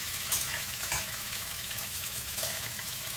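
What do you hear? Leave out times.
Boiled potato pieces shallow-frying in hot oil in a metal kadai, sizzling steadily. A metal spatula scrapes and clinks against the pan now and then as the pieces are turned.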